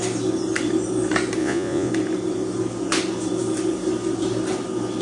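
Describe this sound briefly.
A steady low hum with a few light taps and clicks.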